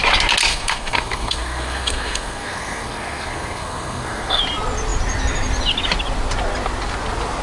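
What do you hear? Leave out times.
Remington Warhawk .22 break-barrel spring-piston air rifle being cocked and loaded between shots.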